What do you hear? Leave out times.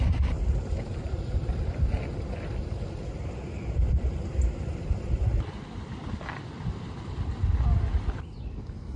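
Wind buffeting the phone's microphone in uneven low rumbles over a steady outdoor hiss.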